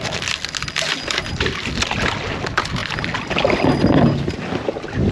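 A hooked rainbow trout splashing at the surface beside a drift boat about three and a half seconds in, over water lapping against the hull and scattered small clicks and knocks from the boat and tackle.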